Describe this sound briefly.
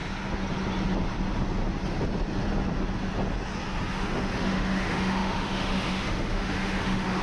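Electric suburban train running past below.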